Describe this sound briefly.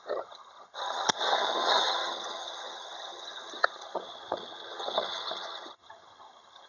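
Underwater sound picked up by a waterproof pocket camera in the sea: scattered sharp clicks and knocks.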